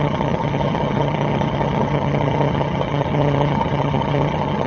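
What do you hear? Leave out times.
Detroit Diesel Series 60 diesel engine of a 2001 MCI D4000 coach idling steadily, heard from inside the bus.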